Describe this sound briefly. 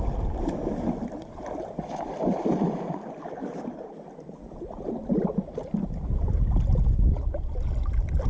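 Water sloshing and gurgling against the inflatable tubes of a pontoon float tube as it moves on the river.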